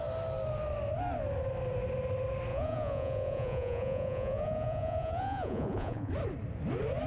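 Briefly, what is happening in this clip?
Brushless motors and Gemfan F4s propellers of an iFlight Cidora FPV quadcopter (Karearea 2306 2850kv motors), heard from its onboard camera.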